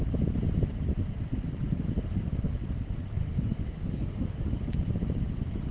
Sound effects > Natural elements and explosions
Rain sound
raining with sound
raining, weather, rain